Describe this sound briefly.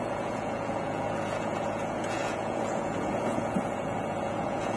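Steady diesel engine drone of a JCB 3DX backhoe loader working its rear digging arm to load soil into a tractor trolley.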